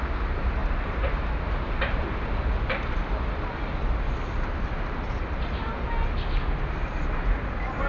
Below the vehicles on the road, Most travelers to and from the crowd, Binaural recording, Zoom H6+ Soundman OKM II